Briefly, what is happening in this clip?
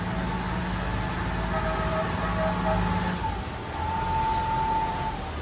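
Engine of a Chao Phraya express river boat running under way, a steady low drone that shifts in pitch a few times.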